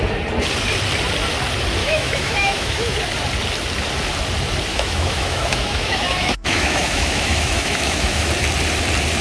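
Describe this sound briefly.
Steady rushing of water pouring out of waterslide exits into a splash pool, with background voices of people and children.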